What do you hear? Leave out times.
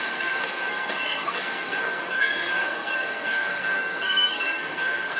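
Freight cars of a long manifest train rolling past.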